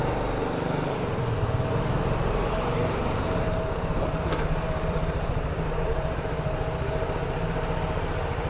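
BMW G310GS motorcycle's single-cylinder engine running at low speed, with a steady whine above the engine note.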